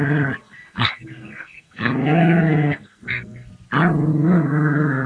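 A puppy growling in a series of long, low growls, each about a second, with short pauses between.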